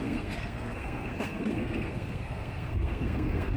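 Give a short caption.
Birds chirping over quiet background.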